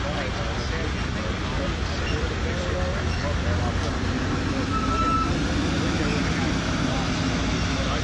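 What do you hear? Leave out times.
A tractor engine running steadily, a low rumble at an even level, with people's voices faint in the background.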